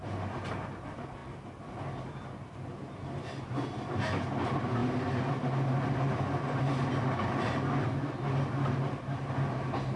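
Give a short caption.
E235 series electric train rolling through pointwork toward the station, its wheels clicking over rail joints and turnouts.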